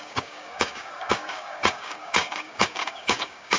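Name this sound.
wood chopping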